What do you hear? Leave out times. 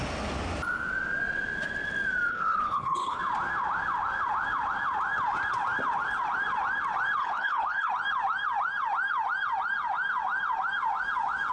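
Police van siren going past: a falling wail.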